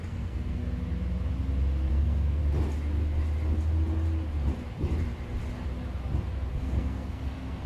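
Bus engine and drivetrain heard from inside the cabin, a deep steady drone that eases off a little past halfway, with a few knocks and rattles from the body.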